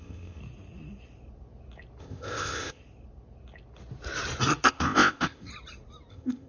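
A sleeping man breathing heavily with a snore. About four seconds in comes a quick cluster of louder snorts and breathy puffs, then two small sounds near the end.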